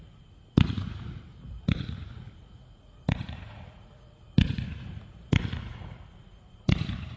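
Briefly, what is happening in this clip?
Blackmail 20-shot 200 g consumer firework cake firing its tubes in sequence.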